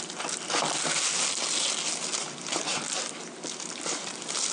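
Kitchen knife slicing raw chicken into bite-size pieces on a plastic cutting board, with a few irregular soft knocks of the blade on the board.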